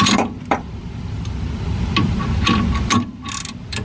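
Ratchet with a T45 Torx bit clicking while loosening a rear brake caliper pin: about ten sharp, irregularly spaced clicks, the loudest about three seconds in.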